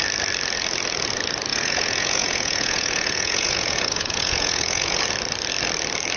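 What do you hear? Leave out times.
Spinning reel cranked during a lure retrieve.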